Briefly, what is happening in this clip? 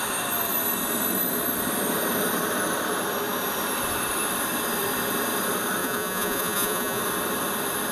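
Radio-controlled model jet's engine running on the ground with a steady rushing sound and a high whine.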